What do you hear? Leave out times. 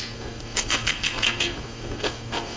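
A puppy's claws scratching and pawing at a fleece blanket.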